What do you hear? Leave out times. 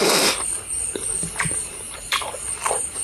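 Close-miked mouth sounds of a person eating rice and boiled egg by hand: chewing, with many short wet clicks and smacks throughout.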